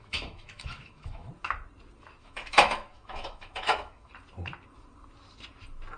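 Clicks and knocks of a front door's lock and latch being worked and the door opened, the loudest clack about two and a half seconds in.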